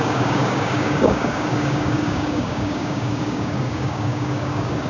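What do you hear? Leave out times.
Steady outdoor background noise with a low constant hum and wind on the microphone.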